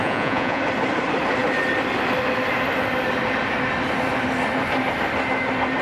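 BNSF double-stack intermodal freight train's container cars rolling past: a loud, steady rolling noise of steel wheels on rail.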